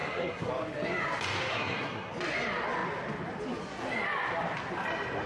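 People talking in an echoing ice rink, with a loud bang about a second in and a lighter knock about a second later.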